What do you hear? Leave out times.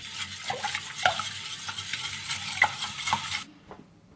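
A wooden spoon stirs and scrapes a yogurt and rice soup mixture in a stainless steel pot, with a series of sharp knocks of the spoon against the pot.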